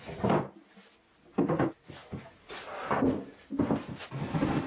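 Heavy laminated softwood frame being handled on a workbench: a series of irregular wooden knocks and thumps as it is shifted and set down on a plywood box.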